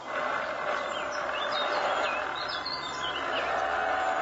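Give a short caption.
A radio-controlled model boat's motor runs with a steady whir that grows louder.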